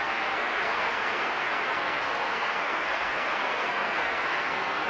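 Large arena crowd applauding steadily, a dense even wash of clapping.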